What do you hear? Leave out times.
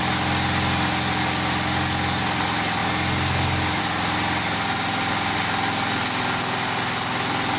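Homemade band sawmill running: its small single-cylinder air-cooled engine drives the band blade steadily, with a thin high whine over the engine, while the saw head is pushed along and into a squared log.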